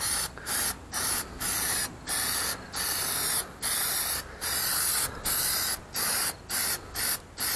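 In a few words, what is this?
spray can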